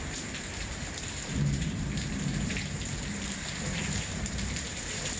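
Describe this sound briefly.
Heavy thunderstorm downpour: rain pouring down in a steady hiss.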